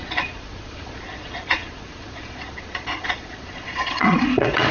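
Someone drinking through a straw from an insulated tumbler: soft sips and scattered mouth clicks, then a few louder clicks and mouth sounds near the end.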